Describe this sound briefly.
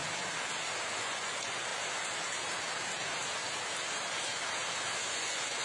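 Steady rain falling on a wet road, an even hiss.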